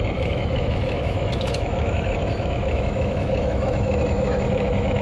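Huina remote-control excavator running with a steady mechanical hum, with a brief click about a second in and a low steady tone joining about halfway.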